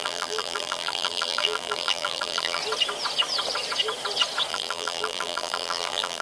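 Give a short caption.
Wild bird chorus.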